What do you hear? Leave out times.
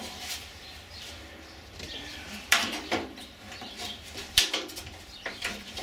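Scattered metal clanks, knocks and clinks as a sheet-metal squirrel cage blower housing is handled and its motor mount worked loose, with a few louder knocks among lighter clicks.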